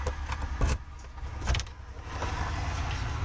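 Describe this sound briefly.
Key unlocking a door deadbolt: a few separate clicks and knocks from the lock over a steady low rumble.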